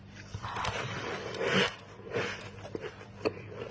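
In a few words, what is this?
spoon scraping frost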